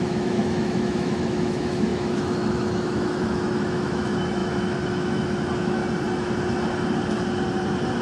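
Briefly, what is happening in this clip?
Daejeon Metro Line 1 subway train running underground, a steady hum over the running noise.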